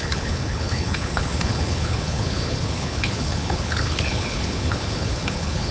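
Soft woodland ambience after a storm: scattered ticks of water dripping from wet trees onto leaves over a low, steady wind rumble, with faint short high chirps every second or two.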